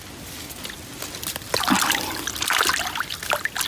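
Light splashing and trickling of shallow stream water, coming in irregular bursts from about two seconds in, as a stick prods a snake caught on a set fishing line.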